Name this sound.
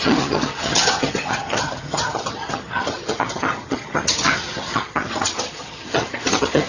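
puppy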